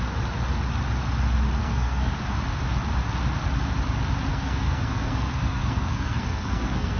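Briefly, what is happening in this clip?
Floating pond fountain spraying water: a steady hiss of falling spray splashing on the pond surface, with a low steady rumble underneath.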